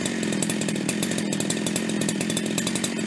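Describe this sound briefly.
Big-bore two-stroke Husqvarna chainsaw idling steadily.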